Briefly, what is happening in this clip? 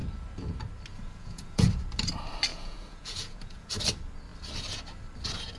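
Plastic drain-pump filter cap of an Amana front-load washer being gripped and unscrewed by hand: faint rubbing and scattered clicks of plastic on plastic.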